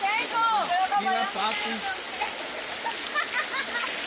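Shallow river water running steadily, with a few brief splashes from people wading in it. Women talk over it in the first half.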